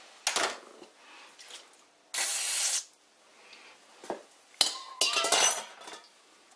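Metal parts and tools clinking and knocking at a lathe as the stuck arbor and the tool-post drill are handled, with a short burst of hiss midway and a rattling run of clinks near the end.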